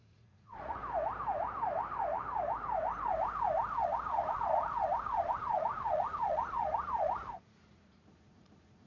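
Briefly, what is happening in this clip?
Police car siren in its fast yelp.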